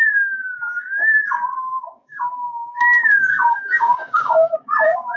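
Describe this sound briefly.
Recorded wolf pups howling.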